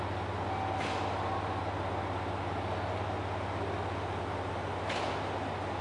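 Steady low hum of a train standing at a station platform with its engine running, with two brief high hisses, one about a second in and another near five seconds in.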